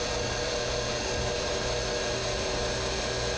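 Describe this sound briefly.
KitchenAid bowl-lift stand mixer motor running steadily on its lowest 'stir' speed, the dough hook turning through flour and liquid for bread dough.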